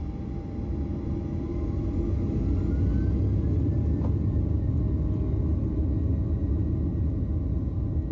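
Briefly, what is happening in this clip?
Airliner's jet engines spooling up to takeoff thrust.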